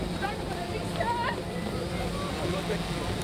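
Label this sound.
horn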